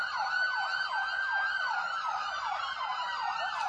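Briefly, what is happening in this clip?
Two police car sirens sounding together.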